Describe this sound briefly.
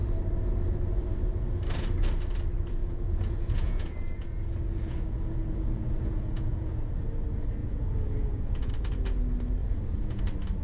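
Bus running, with a deep steady engine rumble and scattered rattles and clicks.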